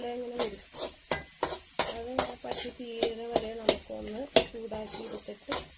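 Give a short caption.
Steel spoon stirring sprouted pulses in a steel bowl.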